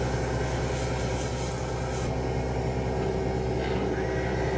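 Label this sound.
lathe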